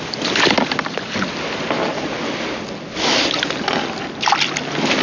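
Water splashing and sloshing beside a kayak as a hooked trout is fought at the landing net, with knocks and clatter of the net and gear against the boat. A few short, sharp bursts stand out over a low background; the loudest comes right at the end.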